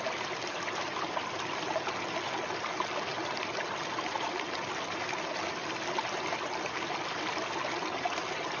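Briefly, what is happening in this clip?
River water flowing, steady and even with fine splashing.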